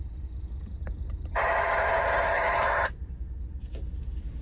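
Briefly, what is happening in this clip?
Police scanner radio giving two bursts of static hiss with sharp starts and stops.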